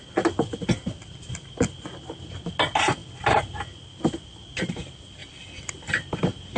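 Irregular clicks, taps and knocks of a camera being handled and repositioned, over a faint steady high-pitched whine.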